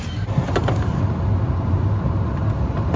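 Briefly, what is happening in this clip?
Steady low hum of an HVAC air handler's blower motor running close by, with rustling of plastic vapor barrier sheeting underfoot and a few sharp knocks and clicks.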